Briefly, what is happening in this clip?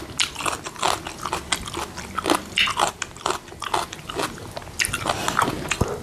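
A person eating a spicy Thai instant-noodle seafood salad with shrimp: repeated biting and chewing.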